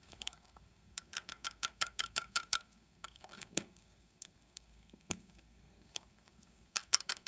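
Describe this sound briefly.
Small plastic clicks from handling cosmetic tubes and a nail polish bottle as their caps are twisted and opened. There are two short runs of rapid, even ticking and scattered single clicks between them.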